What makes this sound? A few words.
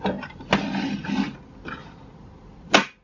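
coin bank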